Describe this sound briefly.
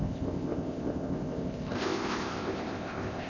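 Heavy storm noise.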